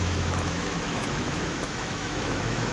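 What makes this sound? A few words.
vehicle engine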